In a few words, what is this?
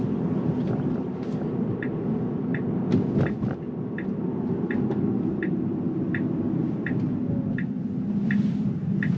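car interior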